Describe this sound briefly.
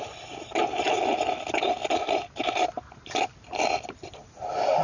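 A man lapping water from a stainless steel dog bowl with his tongue: quick, evenly repeated wet laps and slurps.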